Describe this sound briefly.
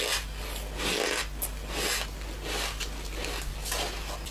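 A person biting and chewing dry, powder-coated refrozen ice: a string of irregular crisp crunches.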